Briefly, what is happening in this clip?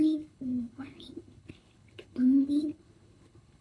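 A young child murmuring short phrases under her breath, in quiet bursts with pauses between. A loud rustle of handling noise against the microphone opens it.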